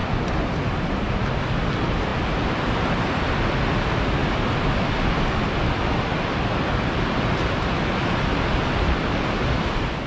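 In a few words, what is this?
surf and wind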